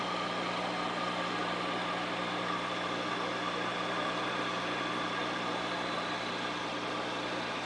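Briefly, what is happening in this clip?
Steady electrical hum with a hiss.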